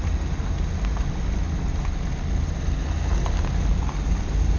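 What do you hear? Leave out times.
Dacia Duster driving over a loose rocky gravel track, heard from a camera mounted on the outside of the body by the front wheel: a steady low rumble of tyres, engine and wind on the microphone.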